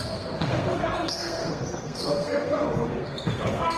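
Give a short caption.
A basketball being dribbled on a hardwood gym floor, with repeated bounces among the shouts and talk of players and spectators in a large echoing gymnasium.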